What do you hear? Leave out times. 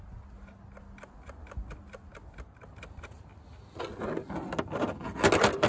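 Metal hand tools and battery hardware clinking, scraping and rattling during a car battery replacement.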